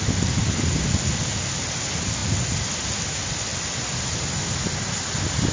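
Heavy rain pouring down in a thunderstorm, a steady loud hiss. Wind buffets the microphone as an uneven low rumble that swells again near the end.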